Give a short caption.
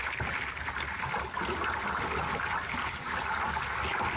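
Water rushing and splashing along the hull of a small sailboat under way, a steady wash with a fluttering low rumble of wind on the microphone underneath.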